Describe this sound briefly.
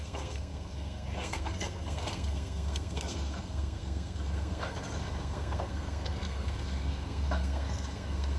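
SANY excavator diesel engines running under load with their hydraulics working, and scattered knocks and cracks from buckets working through mud and broken wood. This is the recovery of a SANY SY135F that has sunk into a ditch.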